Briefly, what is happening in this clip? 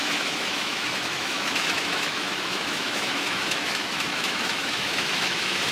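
Hornby OO-gauge Mallard A4 model locomotive and coaches running on the layout track: a steady rolling rattle of small wheels on rails with faint clicking.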